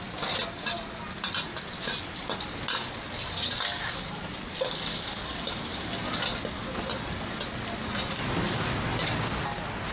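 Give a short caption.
Food sizzling in a hot pan as it is stir-fried, with a metal spatula clinking and scraping against the pan at irregular intervals.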